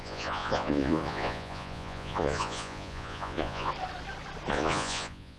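Double-bladed kayak paddle dipping and splashing into calm water every second or so, with a low steady hum of a motorboat engine in the first half. Near the end, low wind rumble on the microphone on the open lake.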